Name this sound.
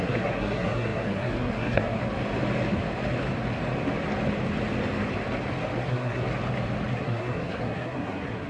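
boat engine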